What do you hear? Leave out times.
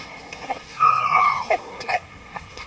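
Newborn puppies squeaking and whimpering while nursing: several short falling squeaks.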